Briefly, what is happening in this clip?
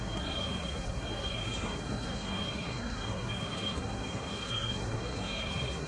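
Crawler crane's diesel engine running steadily at a pile-driving site, a loud, even din with a few faint steady high whines over it.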